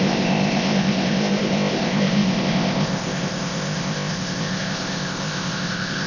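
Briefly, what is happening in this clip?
A 3 HP rotary screw air compressor running, its electric motor turning a yellow cooling fan bolted straight onto the motor shaft: a steady hum with a strong rushing of air.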